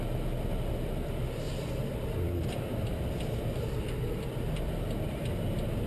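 Steady low rumble of a 2011 Chrysler 200's engine and tyres, heard from inside the cabin as the car rolls slowly, with a few faint light ticks.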